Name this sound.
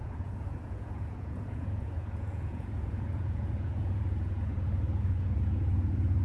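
rumble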